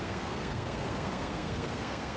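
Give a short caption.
Flash-flood torrent of muddy water rushing through a street: a steady, loud roar of water with no letup.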